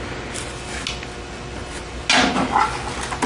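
A plastic watercolour palette box being handled on a tabletop: a few light clicks, then a short scraping rattle about two seconds in and two sharp clicks near the end.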